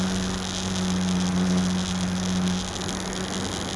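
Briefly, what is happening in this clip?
The electric motor and spinning propeller of a HobbyZone Super Cub RC plane droning steadily in flight, picked up by a camera mounted on the plane, with rushing air.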